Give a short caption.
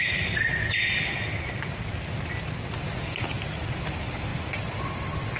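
Steady low outdoor background noise.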